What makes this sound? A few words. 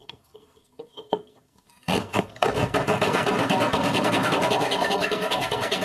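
hand saw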